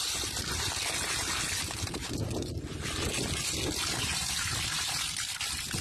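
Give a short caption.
Freshwater snails and mussel shells clattering and rattling as they are shaken out of a cast net onto the ground, a steady pouring rush of many small clicks.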